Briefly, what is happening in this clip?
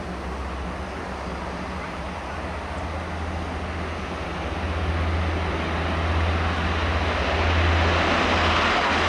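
The four turboprop engines of a C-130 Hercules military transport at takeoff power, growing louder as it rolls and climbs past.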